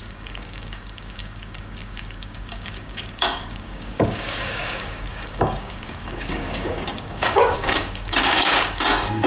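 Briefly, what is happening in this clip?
Metal serving spoon scraping and knocking against a dish of hot stew and a plate, with a few separate sharp clinks.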